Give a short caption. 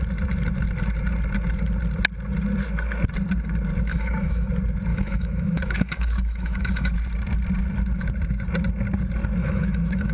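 Mountain bike running fast downhill over gravel and dirt trail, heard from a camera mounted on the bike: a steady deep rumble of wind and tyre and frame vibration.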